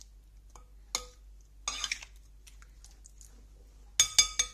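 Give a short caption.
Metal spoon clinking and scraping against a glass mixing bowl while stirring chicken pieces in a wet marinade.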